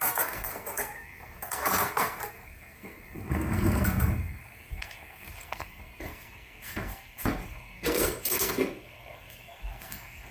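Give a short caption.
Metal kitchen utensils and cookware clinking and knocking in irregular clusters.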